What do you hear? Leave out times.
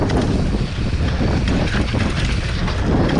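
Wind buffeting the microphone of a camera on a mountain bike descending fast, with the bike rattling and knocking over rough dirt trail.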